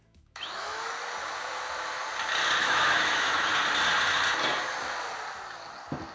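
Handheld power tool cutting a steel drywall profile: the motor starts suddenly and spins up with a rising whine, cuts loudly through the metal for a couple of seconds, then winds down with a falling whine. A single knock comes near the end.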